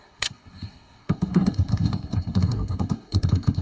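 Typing on a computer keyboard. There is a single click about half a second in, then a quick, steady run of keystrokes from just over a second in.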